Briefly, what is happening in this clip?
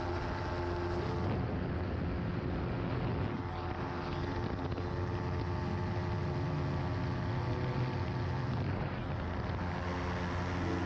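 Light aircraft's engine and propeller droning steadily in cruise, heard on board over a haze of rushing air. The engine note shifts slightly a few times.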